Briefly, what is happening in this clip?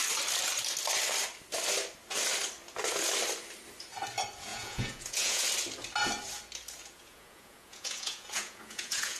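Aluminium foil crinkling and rustling in repeated bursts as it is handled around a baked quesillo in its mould. Glass and metal dishes clink and knock now and then.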